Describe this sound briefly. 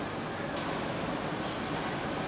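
Steady mechanical din of a car assembly plant floor, with a few small clicks and knocks and faint short high beeps now and then.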